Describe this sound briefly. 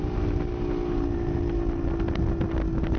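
Mercury 300XS two-stroke V6 outboard on a tunnel-hull speedboat running under way, with rushing water and wind.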